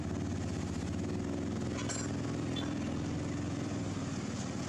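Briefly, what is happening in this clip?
Caterpillar 320D hydraulic excavator's six-cylinder diesel engine working under hydraulic load as it digs and swings, a steady loud drone that rises and falls a little.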